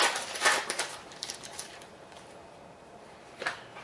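Hockey card pack and cards being handled: a cluster of papery rustling and crinkling in the first second, then a single short rustle near the end.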